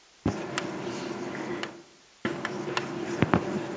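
Chalk scratching on a blackboard as words are written, in two runs: the first begins with a sharp tap about half a second in, the second about two and a half seconds in, with a few sharp clicks of the chalk against the board.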